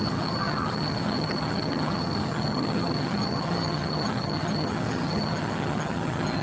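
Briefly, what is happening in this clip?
Outdoor ambience with birds calling.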